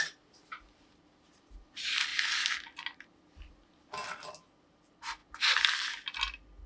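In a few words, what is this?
scraping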